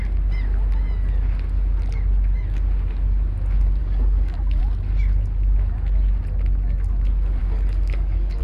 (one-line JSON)
{"title": "Oslo, Bygdoy, Jetty", "date": "2011-06-04 17:33:00", "description": "Norway, Oslo, Jetty, boat, water, binaural", "latitude": "59.90", "longitude": "10.70", "altitude": "3", "timezone": "Europe/Oslo"}